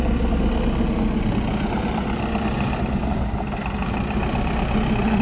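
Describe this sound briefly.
Mercedes-Benz Vario truck's diesel engine idling steadily, a continuous low hum.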